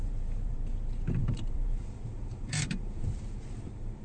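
Steady low hum inside a car cabin, with a short sharp knock near three seconds in, the loudest sound here, and a softer rustle about one and a half seconds in.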